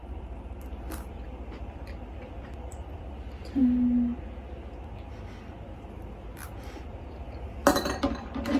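Eating at a table: a few light clinks of cutlery against a plate and cup, the strongest about seven and a half seconds in, with short closed-mouth 'mm' hums of enjoyment, one about three and a half seconds in and a few near the end, over a low steady background hum.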